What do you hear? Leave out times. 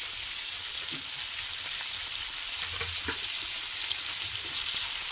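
Peas, onion and chopped tomatoes frying in hot oil in a steel kadhai: a steady sizzle that grows a little louder, while a slotted metal spatula stirs and now and then clicks against the pan.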